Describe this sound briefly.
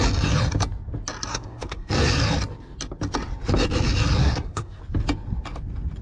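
A 5.5 mm round chainsaw file in a file guide rasping across the cutters of a .404 semi-chisel chainsaw chain, sharpening it by hand.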